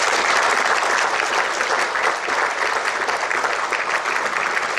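Audience applauding at the end of a talk, loud at first and slowly tapering off.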